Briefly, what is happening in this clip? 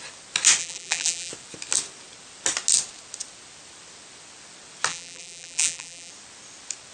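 Plastic parts of a Nokia 1100 mobile phone's housing being prised and handled with a screwdriver: scattered short scrapes and clicks.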